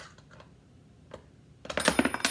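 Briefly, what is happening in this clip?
A few light clicks of chair hardware being handled.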